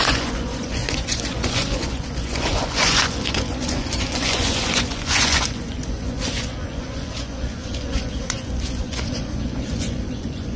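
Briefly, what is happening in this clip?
Dry leaf litter rustling and crackling in scattered short sounds as macaques move over it.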